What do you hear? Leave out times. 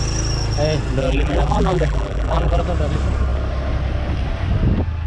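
Motor scooter engine running steadily under a low rumble as the scooter is ridden along.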